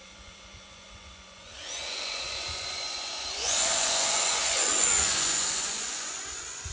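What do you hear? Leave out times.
The 64 mm electric ducted fan of an E-flite F-15 Eagle model jet spools up in steps to a loud, high, turbine-like whine at full throttle for the hand launch.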